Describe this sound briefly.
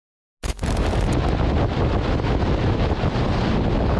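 Steady wind rush on the microphone of a moving motorcycle's camera, mixed with road noise.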